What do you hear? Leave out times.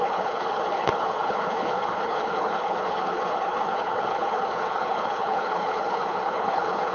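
A steady mechanical hum that does not change.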